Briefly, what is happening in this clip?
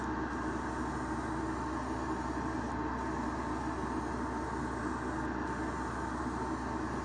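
Steady drone of an electric motor in an airbrushing setup, with a low hum and a constant hiss under it.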